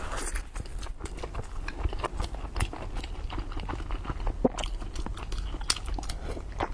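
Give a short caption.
Close-miked chewing of a steamed dumpling.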